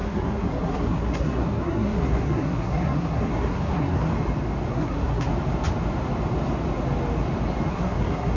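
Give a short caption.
Steady cabin noise of a Boeing 777-300ER in flight: the engines and the airflow make an even, continuous rush that is heaviest in the low end. A few faint clicks sound over it.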